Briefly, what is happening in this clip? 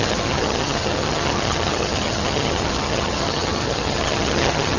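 Steady heavy rain.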